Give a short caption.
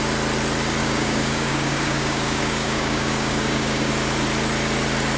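Wood-Mizer LT15 band sawmill running steadily, its engine-driven band blade cutting along a pine log.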